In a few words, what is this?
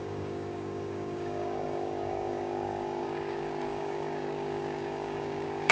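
aquarium pump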